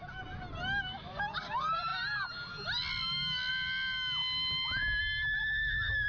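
Two women screaming and laughing on an amusement park ride, with short shrieks at first and then long held screams at two different pitches from about halfway through. Wind rumbles on the microphone underneath.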